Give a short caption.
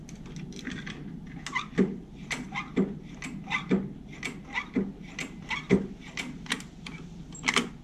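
Hands untwisting a wire twist tie and handling the cable and handle parts of a Greenworks electric lawn mower.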